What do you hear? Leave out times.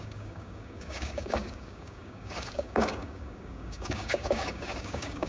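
Chinchilla rolling in a dust bath in a wooden tub: bursts of rustling, scraping sand, with a few sharp knocks.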